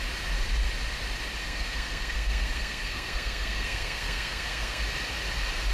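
Whitewater rapids rushing steadily over and between boulders, a continuous broad hiss, with an uneven low rumble beneath it.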